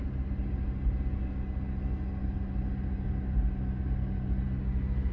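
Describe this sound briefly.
Car driving on an open road, heard from inside the cabin: a steady low rumble of engine and tyre noise with a faint whine drifting slowly in pitch.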